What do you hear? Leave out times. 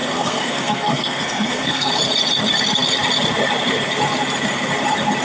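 Drill press running, its twist bit grinding through the friction lining of a semi-truck clutch disc, with a high squeal that rises and fades several times as the bit cuts.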